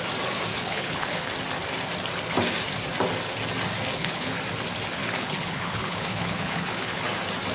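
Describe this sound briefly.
Chicken curry sizzling steadily in a pan on the stove, its oil separating to the top as it nears done, while it is stirred with a wooden spatula. A few sharp knocks.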